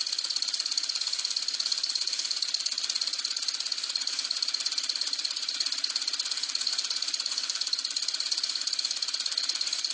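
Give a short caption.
Homemade two-cylinder 12-volt solenoid engine running at a steady speed: a rapid, even clicking clatter from its solenoids, push rods and roller rockers.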